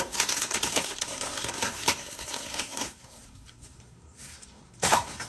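Rotten, carpenter-ant- and termite-eaten rim joist wood cracking and crunching with many small snaps as it is pulled apart by hand, for about three seconds. One sharp knock about five seconds in.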